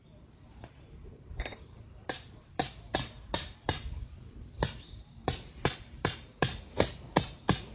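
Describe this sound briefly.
A hammer driving a metal tent peg into gravelly ground.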